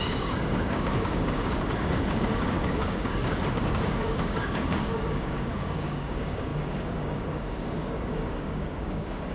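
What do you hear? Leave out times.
R62A subway train passing on an elevated steel structure: a rumble that builds, peaks and fades, with the clickety-clack of wheels over rail joints.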